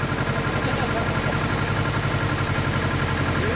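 Tour boat's engine running steadily, an even low pulsing drone heard from on board.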